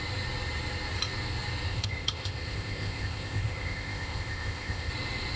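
Steady low hum of running boiler-room machinery, with a few light metallic clinks about one to two and a half seconds in as an adjustable wrench tightens a pressure-gauge fitting on a hydronic circulating pump.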